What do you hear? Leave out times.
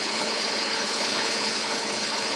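Boxford lathe running with a boring bar cutting inside a spinning workpiece.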